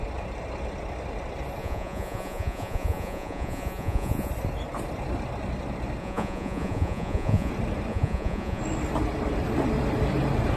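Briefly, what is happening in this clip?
Steady low rumbling noise.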